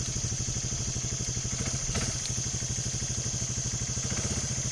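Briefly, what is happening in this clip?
1991 Yamaha Moto-4 250 ATV's single-cylinder four-stroke engine running steadily at low revs as the quad rolls down a grassy incline during a brake test it fails, unable to stop at will.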